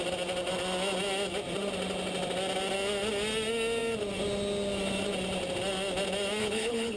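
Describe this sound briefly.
Racing kart engine heard from a camera mounted on the kart at speed, its pitch repeatedly climbing as it accelerates and dropping as it slows for corners.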